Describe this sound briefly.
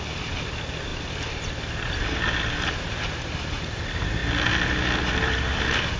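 Outboard motor of a small fishing boat running at low speed, with wind rumbling on the microphone.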